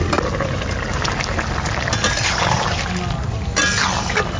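Fish, potato and ash-gourd curry simmering in an iron wok, with a lid lifted off with a couple of clicks at the start. A metal spatula scrapes and knocks against the pan, most strongly near the end.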